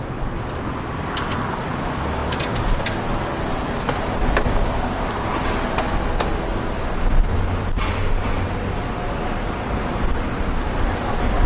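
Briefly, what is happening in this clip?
City street ambience: a steady, heavy rumble of road traffic.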